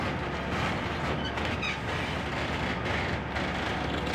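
A heavy vehicle engine running steadily, a loud continuous rumble with no break.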